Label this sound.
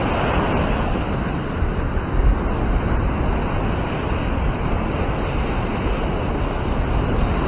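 ocean surf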